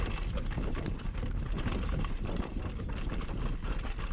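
Mountain bike riding fast down a rough trail, with heavy wind buffeting the microphone and constant rattling and knocking from the bike over roots and rocks. A sharp knock near the end as the wheel rim strikes a rock.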